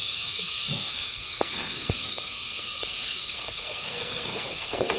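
Wood cooking fire crackling with a scatter of sharp pops, over a steady high hiss that eases a little about a second in.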